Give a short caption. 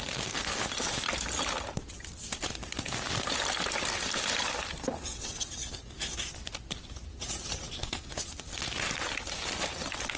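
Dried, reformed gym chalk paste crushed by hand in a bowl: a continuous crumbling crackle, dotted with many sharp snaps as the chalk chunks break apart.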